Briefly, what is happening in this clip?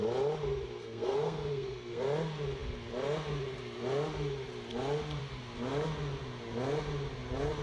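Mitsubishi Lancer EX 1.8's four-cylinder engine through a TYPE ONE aftermarket exhaust with titanium dual tips.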